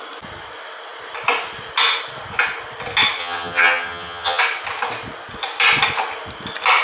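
Sharp metallic clinks and clicks, about a dozen spaced irregularly, starting about one and a half seconds in. They come from a steel combination wrench working the bar-mounting nuts of an old Homelite chainsaw as the nuts are loosened.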